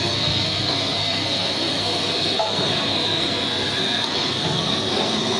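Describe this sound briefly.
Steady, even noise of a street-food stall's cooking station, where flatbreads cook on a large flat griddle, with a couple of faint knocks.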